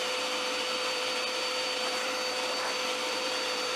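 Small handheld vacuum cleaner running steadily, a constant whine over a rushing hiss.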